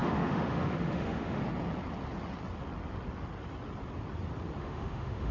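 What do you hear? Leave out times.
Road noise from a car driving on a wet road.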